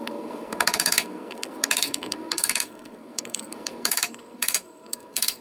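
A wooden block being tapped against a new crankshaft front oil seal to drive the press-fit seal into the engine's timing cover. There are about seven short bursts of rapid sharp clicking taps, roughly one a second, as the seal is worked in around its edge.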